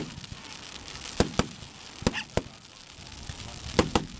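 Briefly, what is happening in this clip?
Aerial fireworks shells bursting during a display: about a dozen sharp bangs at irregular intervals, some in quick pairs, each with a brief echo.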